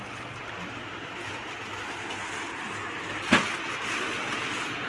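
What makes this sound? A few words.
room ambience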